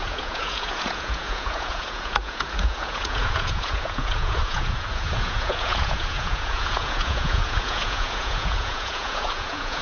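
Steady rush of shallow seawater with wind buffeting the microphone in uneven low gusts, and scattered small clicks and knocks from stones.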